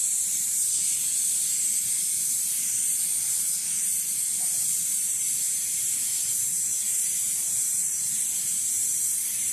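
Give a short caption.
Steady high-pitched hiss of a hot air PVC welding machine's air jet as it heat-welds the PVC tape spirally onto flexible ducting.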